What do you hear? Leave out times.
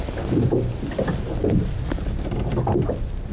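Water slapping and knocking against the hull of a small fishing boat.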